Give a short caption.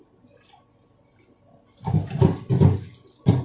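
Ramyun noodle broth simmering in a stainless-steel pan on the stove, with small popping and crackling bubbles.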